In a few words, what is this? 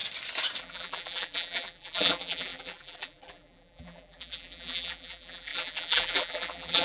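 card pack wrapper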